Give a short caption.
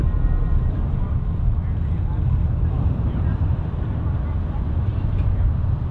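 Sterndrive boat engine running at low speed as the boat backs off its trailer, a steady low rumble mixed with outdoor noise.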